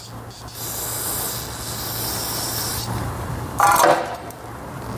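Aerosol carburetor and choke cleaner spraying in a steady hiss for about two and a half seconds, cleaning out a scooter oil pump part. A brief, louder pitched sound follows about four seconds in.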